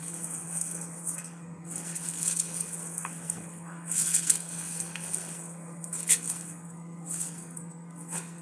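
Shredded cabbage and carrot strips rustling and crinkling as handfuls are pushed out of a plastic bag into a metal pot, in irregular bursts with a sharp tick about six seconds in. A steady low hum runs underneath.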